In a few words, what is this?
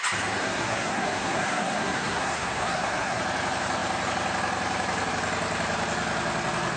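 motorcycle engine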